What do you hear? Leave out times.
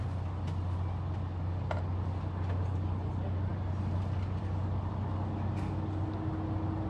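Cargo van engine idling with a steady low hum, while a wooden transport crate is pushed into its cargo area, giving a few sharp knocks.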